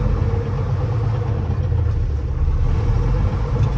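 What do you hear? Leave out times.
The 10.5-litre inline-six diesel of a 1998 Ford LT9513 dump truck, heard from inside the cab as the truck drives slowly along a gravel road. The engine runs at a steady, deep drone.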